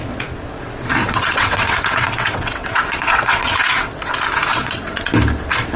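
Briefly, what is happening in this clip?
Irregular small clicks and taps of hard plastic parts, screws and nuts being handled and fitted by hand, over a faint steady hum.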